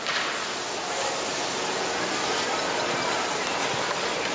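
Skis sliding and scraping over snow: a steady hiss that starts abruptly about a third of a second in and carries on.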